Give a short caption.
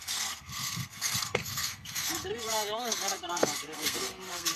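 Long hand saw cutting through a felled tree trunk in steady back-and-forth rasping strokes.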